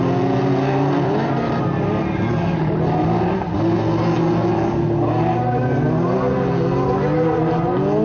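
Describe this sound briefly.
Several bilcross race cars' engines revving hard at full throttle, pitch climbing and dropping again and again as the drivers shift gears and lift for corners, with tyre noise on the loose surface.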